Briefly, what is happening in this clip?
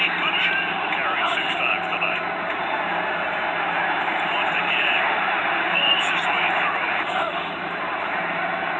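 A televised American football broadcast playing through a TV speaker: a steady stadium crowd roar under play-by-play commentary.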